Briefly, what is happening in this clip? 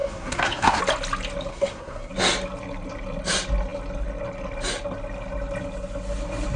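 A hand sloshing water around in a filled sink.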